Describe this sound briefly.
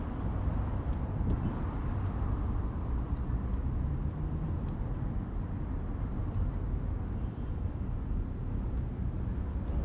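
Steady city street ambience: an even, low rumble of road traffic.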